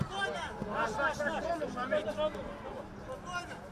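Pitch-side sound of footballers calling out to one another during play: short shouts overlapping, with a few faint knocks.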